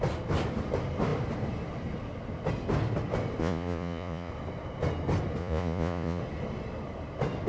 A freight train rolling through Fremantle. The track has sprinklers that spray the tracks. My best guess is this is to minimise screetching as the train goes around this bend, as the buildings opposite are residential.
Fremantle WA, Australia, 27 October 2017, 18:10